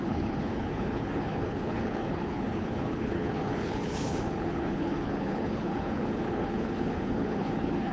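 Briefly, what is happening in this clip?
New York City subway car heard from inside.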